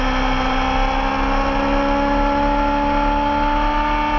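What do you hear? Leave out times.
Race motorcycle engine running hard on track, heard from on board over wind rush.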